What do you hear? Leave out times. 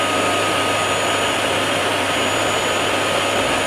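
Vacuum cleaner motor running steadily with a constant whine, its narrow nozzle sucking at the fins of a split air conditioner's indoor coil.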